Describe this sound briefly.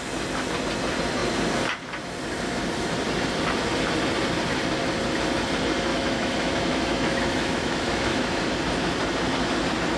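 Cat 325D L excavator's diesel engine running hard while its hydraulic breaker hammers on concrete, a continuous loud pounding.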